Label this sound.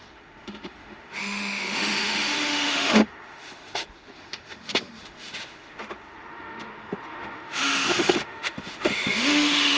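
cordless drill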